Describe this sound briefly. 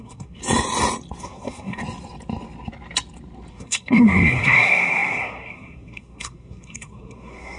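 Instant cup noodles being eaten with chopsticks.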